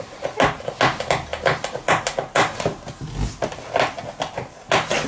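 Fingers picking and scratching at the tuck flap of a cardboard toy box to pry it open: an uneven string of small clicks and scrapes, with a few sharper snaps.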